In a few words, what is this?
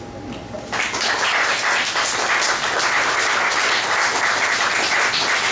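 audience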